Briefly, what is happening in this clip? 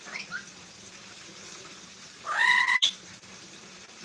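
Lory (nuri parrot) squawking: a few faint calls.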